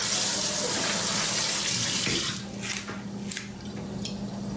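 Kitchen faucet running into a stainless steel sink, a steady rush of water that is shut off about two and a half seconds in. A few light clicks and knocks follow.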